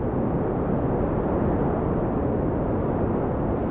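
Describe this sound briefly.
Strong wind buffeting the phone's microphone.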